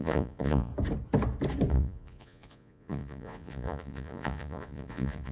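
Hands fitting a part into a hole drilled in a plastic tub: a string of sharp plastic knocks and taps, loudest in the first two seconds, then after a short lull lighter clicks and rustling as it is pressed into place.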